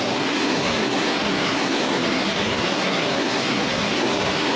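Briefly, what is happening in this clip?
Small canyon waterfalls pouring into a rock pool.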